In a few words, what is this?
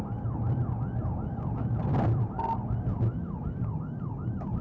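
police siren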